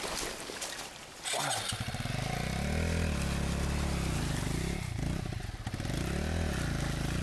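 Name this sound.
motorcycle engine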